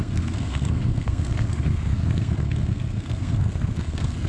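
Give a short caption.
Bicycle rolling steadily along a gravel path: a constant low rumble of tyre and wind noise on the microphone, with scattered small clicks and rattles from the gravel and the bike.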